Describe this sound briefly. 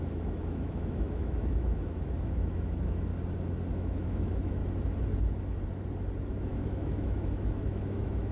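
Alfa Romeo Giulia's turbocharged four-cylinder engine and aftermarket exhaust running at low, steady speed with a continuous low rumble.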